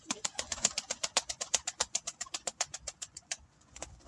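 A flock of domestic pigeons pecking at scattered grain: a fast, irregular run of dry clicks, about a dozen a second, which stops about three and a half seconds in.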